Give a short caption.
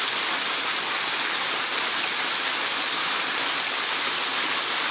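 Waterfall cascading and splashing down a rock face: a steady, unbroken hiss of falling water, brightest in the high pitches.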